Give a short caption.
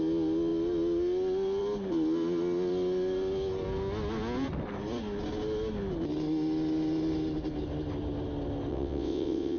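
Yamaha Banshee 350 quad's two-stroke twin engine ridden hard, revving up and down with the throttle. Its pitch wavers, climbs and drops sharply several times as it runs through the gears.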